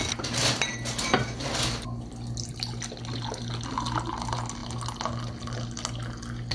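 Water running from a tap into a sink, with a few clinks of dishes. The water shuts off about two seconds in, leaving faint clatter over a steady low hum.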